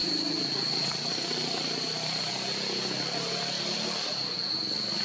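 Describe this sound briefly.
Steady forest ambience: a continuous high-pitched insect drone over a low, steady rumble like distant engines.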